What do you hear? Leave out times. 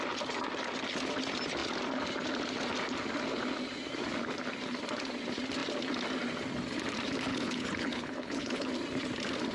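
Mountain bike rolling fast down a rocky dirt trail: tyres on dirt and rock, with the rattle and chatter of the bike over rough ground and wind on the microphone.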